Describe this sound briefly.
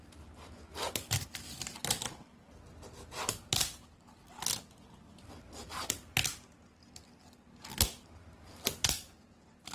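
Fingerboard ridden across a manny pad: a string of sharp clacks as the board pops and lands on the pad, mixed with short scrapes of the wheels and trucks rolling and sliding on its surface.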